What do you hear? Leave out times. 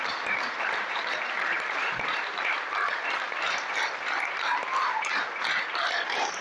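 Theatre audience applauding, a dense clatter of hand claps in which single sharp claps stand out more as it goes on.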